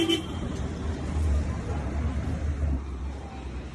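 A short vehicle horn toot right at the start, followed by the low rumble of a motor vehicle on the street that swells and fades twice.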